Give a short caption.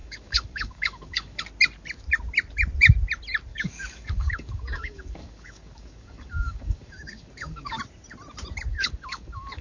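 African wild dog pups squeaking and twittering in quick runs of short high-pitched calls as they crowd and nuzzle an adult's mouth, begging for food. The calls come in bursts.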